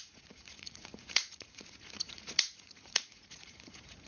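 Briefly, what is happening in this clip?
Small-bubble bubble wrap crinkling as it is squeezed between the fingers.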